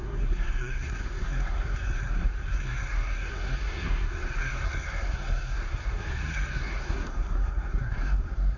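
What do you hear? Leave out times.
Yamaha KT100 100cc two-stroke kart engine heard from on board the kart.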